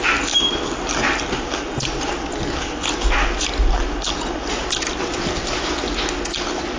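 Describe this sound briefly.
A person chewing and biting food close to the microphone.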